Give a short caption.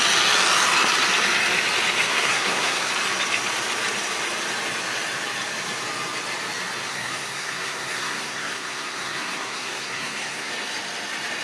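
Model railway train running on the layout's track: a steady electric motor whir with wheels rattling over the rail joints.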